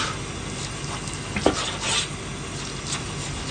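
Large kitchen knife slicing through a steamed roll of pounded chicken breast on a plastic cutting board: a few soft slicing strokes, and one light sharp tap about one and a half seconds in.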